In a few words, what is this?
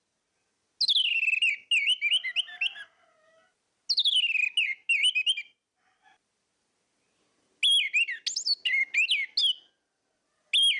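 thrush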